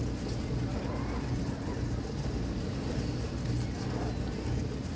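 A powerboat's engines running at low speed: a steady low drone with an even hum and some water and wind noise over it.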